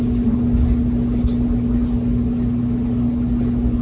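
A steady low hum with low room noise, and a soft low bump about one and a half seconds in.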